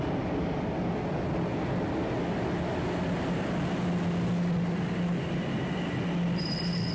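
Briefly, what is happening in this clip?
Toronto subway train running past a platform.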